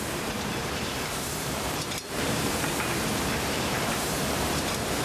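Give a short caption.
Steady loud hiss like static, even across all pitches, broken by three short dips in level.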